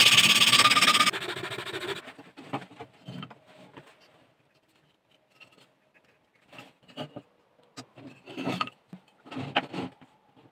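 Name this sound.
wood rasp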